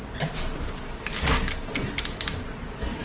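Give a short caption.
Clicking at a computer: a few sharp separate clicks over quiet room tone.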